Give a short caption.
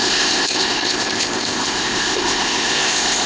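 Short sharp metal clicks and clacks as an old metal cash box is pulled off a fishing magnet.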